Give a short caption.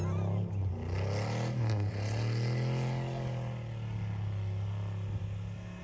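Cammed 6.0 V8 of a Chevy Silverado drag truck revving hard, its pitch rising and falling again and again as the truck spins donuts with its wheels spinning in snow.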